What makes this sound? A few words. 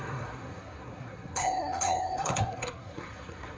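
doorbell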